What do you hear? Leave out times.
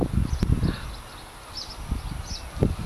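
Irregular low rumbles and thumps on the microphone of a handheld camera, with faint short bird chirps high above them.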